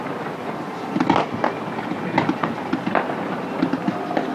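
Fireworks going off: a scatter of sharp bangs and cracks, the loudest pair coming about a second in, with more scattered through the rest.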